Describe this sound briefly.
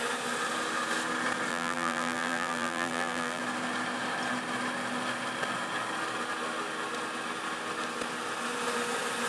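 1998 Timesaver 960-1MW wet-type belt grinder running steadily, its 5 hp motor and abrasive belt giving an even hum with several held tones.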